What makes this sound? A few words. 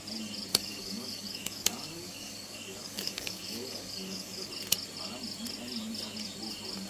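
cricket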